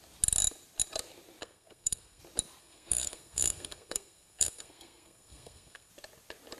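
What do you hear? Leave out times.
Hand socket ratchet clicking in short runs as it snugs up the hub bolts of a balloon wheel, with pauses between strokes.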